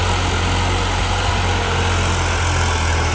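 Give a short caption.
New Holland 3630 tractor's three-cylinder diesel engine running steadily under load as it pulls a tillage implement through the soil, growing louder as the tractor comes closer.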